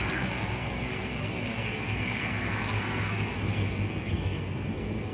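A steady low mechanical drone, like a motor running at a distance, with a few faint clicks.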